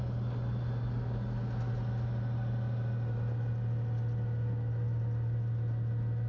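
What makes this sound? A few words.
bulldozer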